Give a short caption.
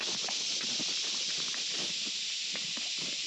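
Steady, high hiss of an insect chorus in summer woodland.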